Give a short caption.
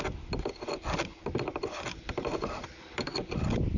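Hand tool working the 29 mm steering cable nut on an outboard's tilt tube, standing in for the missing 29 mm spanner: irregular metallic clicks and knocks with bouts of scraping and rubbing as the nut is turned.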